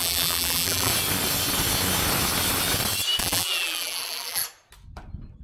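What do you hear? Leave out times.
Angle grinder running steadily as it cuts off old fittings.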